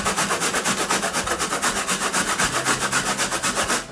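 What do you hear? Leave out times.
Daikon radish being grated on a plastic grater box.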